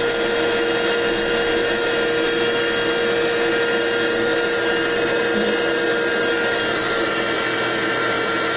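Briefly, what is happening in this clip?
Small motor running steadily at high speed with a constant whine.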